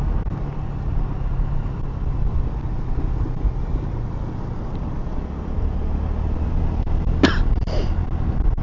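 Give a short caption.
Steady low rumble of a road vehicle under way.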